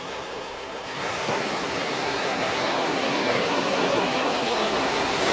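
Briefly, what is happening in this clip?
Small waves breaking on a sandy beach and washing up the shore.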